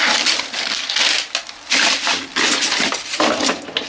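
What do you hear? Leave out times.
Plastic trash bags crinkling and rustling as they are handled and knelt on, with cardboard cracker boxes being picked up and set down. The crackling comes in irregular stretches with short pauses.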